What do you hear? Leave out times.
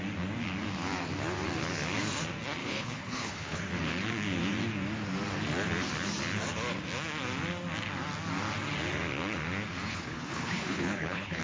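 Several 250cc motocross bikes racing past, their engines revving up and down over and over through the bumps.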